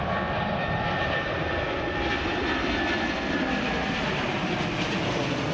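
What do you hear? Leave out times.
Airbus A330 twin-jet's engines at takeoff power as the airliner climbs out just after lift-off: loud, continuous jet noise with a deep rumble, its tone sliding in pitch as the aircraft passes and draws away.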